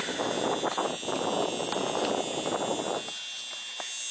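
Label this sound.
knocks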